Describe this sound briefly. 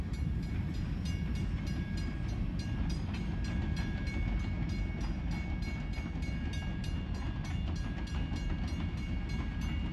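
Freight train cars rolling past, wheels clicking rhythmically over the rail joints.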